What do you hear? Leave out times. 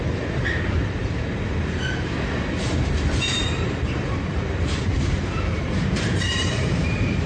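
Container freight train wagons rolling past: a steady low rumble of wheels on the rails, with brief high wheel squeals a few times.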